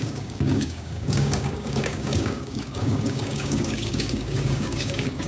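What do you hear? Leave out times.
Water from a kitchen tap running and splashing into a stainless-steel sink as an aluminium baking pan is scrubbed and rinsed by hand, with a few sharp knocks of the pan against the sink.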